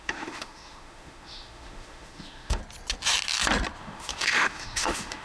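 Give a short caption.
Birds chirping over a low steady hum.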